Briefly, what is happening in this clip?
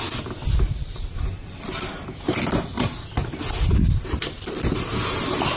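Utility knife slicing packing tape on a cardboard shipping box.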